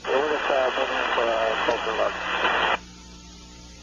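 A short radio transmission: a voice through a narrow, tinny radio channel with hiss, switching on a moment in and cutting off sharply after nearly three seconds.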